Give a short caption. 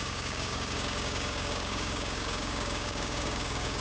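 Honda GX160 single-cylinder four-stroke engine driving a generator, running steadily under electrical load.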